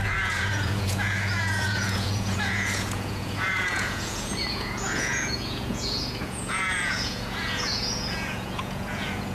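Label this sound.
crow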